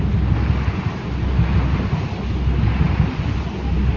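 Wind buffeting the microphone with a heavy, uneven low rumble, over a steady rush of water, on board a moving passenger boat on a lake.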